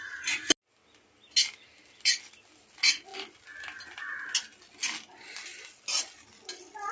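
Metal ladle knocking and scraping against a black wok as fried rice is stirred, with a sharp knock about every half second to a second. The sound drops out briefly about half a second in.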